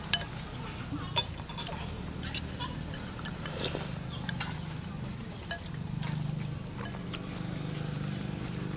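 Metal spoons and forks clinking against ceramic soup bowls, a handful of sharp single clinks spread through, over a low steady hum that grows louder about six seconds in.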